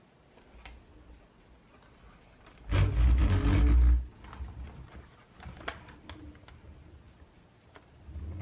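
Built LEGO car models being turned and rolled across a tabletop. About two and a half seconds in there is a loud rumble of plastic wheels and bricks on the table for about a second. A few light plastic clicks follow, with a weaker rumble near the end.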